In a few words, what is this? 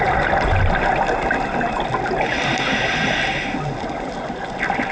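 scuba bubbles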